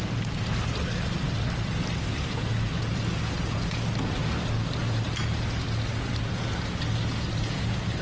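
Steady low drone of boat engines running at idle, with a couple of sharp clicks about four and five and a half seconds in.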